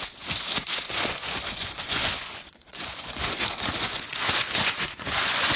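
A thin plastic wrapper bag crinkling and rustling as fingers pull it open and rummage inside, with a brief pause about halfway through.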